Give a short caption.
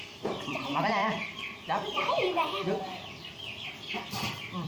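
Domestic chickens clucking and calling.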